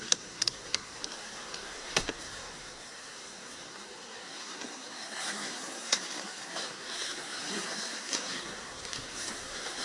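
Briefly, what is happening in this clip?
Whitewater kayak putting in and paddling on a high, fast river: steady rushing water with paddle splashes and scattered knocks and clicks.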